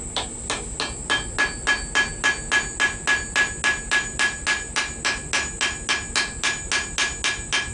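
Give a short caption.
Ball-peen hammer tapping a sword handle's pin rivets against an anvil, peening them flat.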